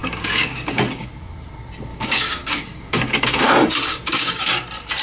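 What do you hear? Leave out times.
Small metal clinks, taps and rattles from handling an opened Amiga 500 Chinon floppy drive: its thin sheet-steel shield and a loose 3.5-inch disk shutter that had fallen inside the drive being worked out with a screwdriver and fingers. A run of light clicks.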